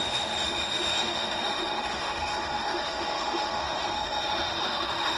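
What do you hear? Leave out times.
Einhell TC SB 200/1 bandsaw running with a steady hum, its blade cutting plywood in three spells.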